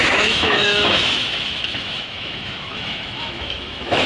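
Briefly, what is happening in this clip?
CSX freight train of autorack cars rolling past.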